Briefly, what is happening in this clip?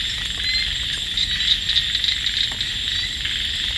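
Dense chorus of small paddy frogs calling continuously, with repeated short chirping calls, over a steady high-pitched insect drone.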